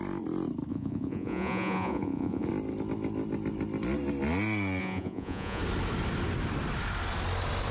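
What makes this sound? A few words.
motorcycle, tractor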